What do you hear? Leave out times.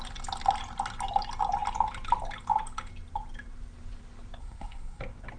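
Tea poured from a small lidded porcelain cup (gaiwan) into a glass pitcher.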